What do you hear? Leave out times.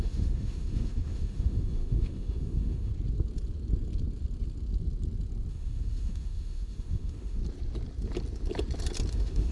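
Mountain bike rolling fast on a dirt trail, with a steady rumble of wind on the camera microphone and tyre noise.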